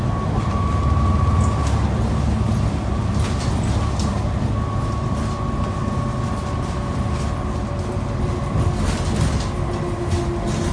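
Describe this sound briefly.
Inside an Alexander ALX400 double-decker bus on the move.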